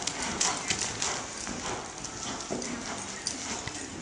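Hoofbeats of a horse loping in arena sand, a rhythmic run of dull thuds, clearest in the first second or so and fainter after.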